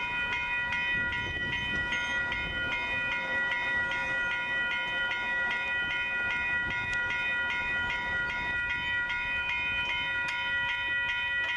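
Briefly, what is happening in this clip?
Railroad grade-crossing warning bell ringing continuously in rapid, evenly repeated strokes, with a low rumble underneath.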